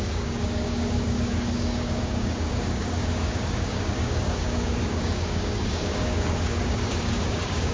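Train ferry's engines and shipboard machinery running, a steady low rumble with a faint hum over it, as the ship manoeuvres slowly into its berth.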